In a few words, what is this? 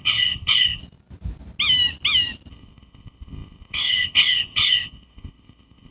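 songbird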